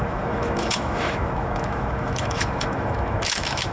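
Walking through dry sagebrush: a steady low rustle with scattered sharp snaps and ticks of dry twigs. The two loudest snaps come about a third of a second apart near the end.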